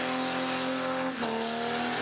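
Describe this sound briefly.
Car engine held at high revs during a burnout.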